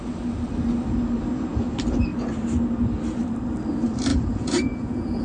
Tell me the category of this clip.
Soundscapes > Urban